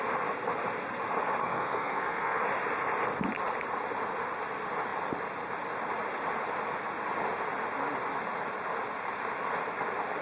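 Geyser fountain's tall water jet: a steady hissing rush of spray and falling water, swelling briefly about two and a half seconds in, with a couple of faint clicks near the middle.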